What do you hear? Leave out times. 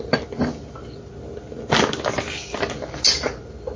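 A metal spoon clinking and scraping in a bowl of raw starch chunks, and a plastic bag of wheat starch crinkling as it is handled, in a handful of short, sharp clicks and rustles.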